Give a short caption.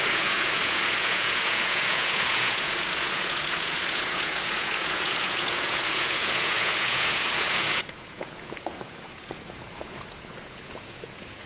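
Battered banana slices deep-frying in hot oil: loud, dense sizzling.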